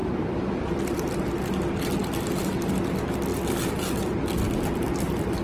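Steady low room hum with faint crinkling of a plastic bag of palmera pastries being handled.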